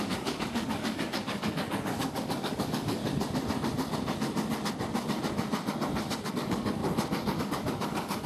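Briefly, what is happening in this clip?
Steam-hauled passenger train running at speed, heard from an open carriage window: a loud, continuous rush of wheel and rail noise with a fast, even beat throughout.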